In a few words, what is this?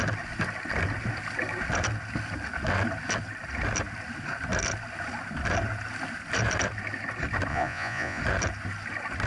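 dragon boat paddling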